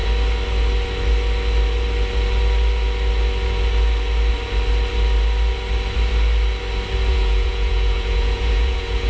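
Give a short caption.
Rans S-14 ultralight's engine and propeller droning steadily in cruise flight, with a strong fluttering low rumble of wind on the outside-mounted microphone.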